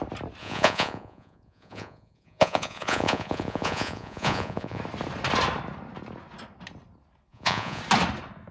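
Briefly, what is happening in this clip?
Hand tools being handled on a metal tool cart.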